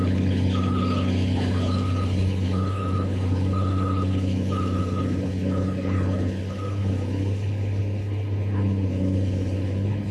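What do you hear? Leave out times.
Heavy construction machinery running with a steady low engine hum.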